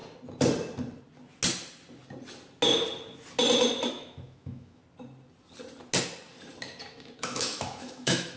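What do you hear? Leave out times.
Steel parts of a blacksmith's anvil tool being set down and fitted together on an anvil: a long run of separate metallic clinks and knocks, some ringing briefly.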